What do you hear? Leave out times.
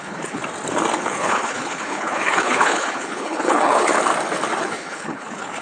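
Road traffic passing.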